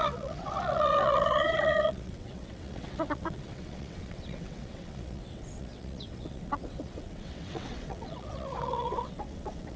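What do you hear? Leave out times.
Chickens clucking and calling.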